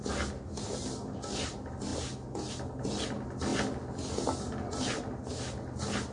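Wooden spatula scraping and stirring semolina roasting in ghee in a metal kadai, in even rhythmic strokes about three a second. The semolina is almost fully roasted, gone loose and light under the spoon.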